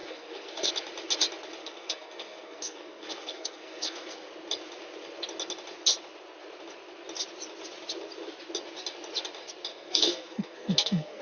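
Steady hiss inside a moving vehicle, with frequent light, irregular clicks and rattles. A cluster of louder clicks and a few dull thumps comes a little after nine and a half seconds in.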